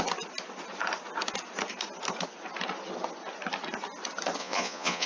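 Computer keyboard keys clicking as someone types, in irregular separate keystrokes.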